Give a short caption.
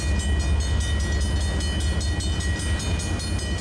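Union Pacific diesel locomotive's horn sounding a long blast.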